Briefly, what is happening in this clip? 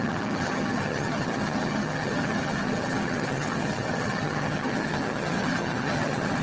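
Milling machine running and cutting metal.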